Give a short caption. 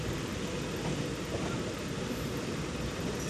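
Steady running noise of a train moving along the rails, heard from aboard the moving coach.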